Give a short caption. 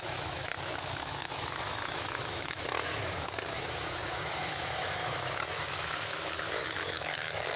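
Off-road motorcycle engines running and revving, their pitch wavering up and down, over a steady loud rush of noise.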